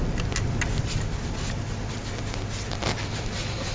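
A socket driver tightening a worm-drive hose clamp on an engine breather hose gives a few scattered light clicks of metal on metal, over a steady low hum.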